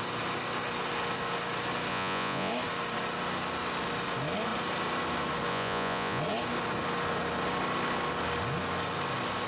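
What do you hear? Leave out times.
A Dinan-tuned BMW E46 M3's 3.2-litre straight-six runs on a chassis dyno over a steady loud rushing noise.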